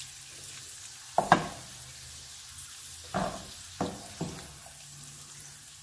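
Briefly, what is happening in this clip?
Green beans sizzling in a hot frying pan, a steady faint fry hiss, broken by a string of sharp clacks as wooden tongs knock against the pan and the saucepan while the beans are lifted across.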